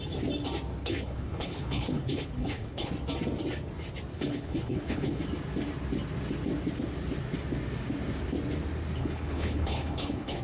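Metal spatula clanking and scraping against a steel wok while stir-frying fried rice, in a quick irregular run of sharp knocks, over a steady low rumble.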